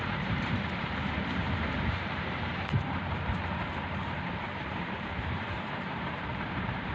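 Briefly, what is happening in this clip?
Steady rushing background noise with the rustle of crumpled paper banknotes being unfolded and sorted by hand.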